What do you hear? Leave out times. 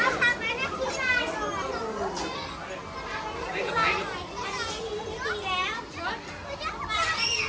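Many young children shouting, squealing and chattering over one another as they play.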